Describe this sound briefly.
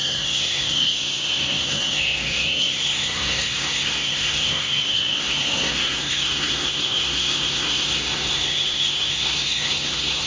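DeWalt 4.5-inch, 7-amp angle grinder with a new cut-off blade cutting through the roughly eighth-inch steel shell of a sealed air-conditioner compressor: a continuous high whine over grinding noise.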